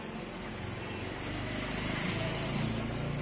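A motor vehicle passing close by, its engine hum and road noise building through the middle and easing near the end, over the murmur of voices on the street.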